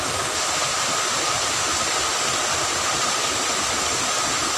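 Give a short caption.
Water flowing in a small drainage ditch: a steady, even rushing, with a faint steady high tone above it.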